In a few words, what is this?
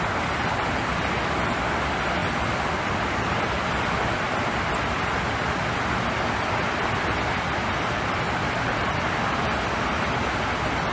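noise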